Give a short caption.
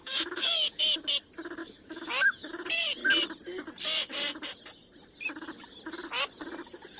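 Recorded calls of teal and other wild ducks, played as a hunting lure.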